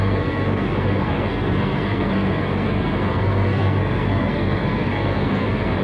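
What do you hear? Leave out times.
Motorcycle engine running steadily under way, with road noise.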